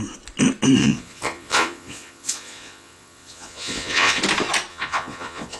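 Drawing tools being handled and set down on a desk: a few sharp clicks and knocks, with a short rustle about three and a half seconds in.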